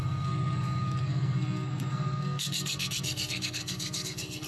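Union Pacific diesel freight locomotives passing close by with a loud, steady engine drone. From about two seconds in, the engine fades a little and a fast, rhythmic clicking and rattling of freight car wheels on the rails takes over.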